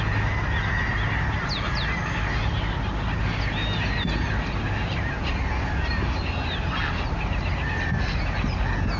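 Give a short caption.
A flock of waterbirds calling continuously over a low steady rumble, with a few sharp clicks.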